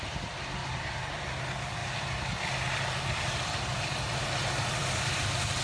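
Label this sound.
freight train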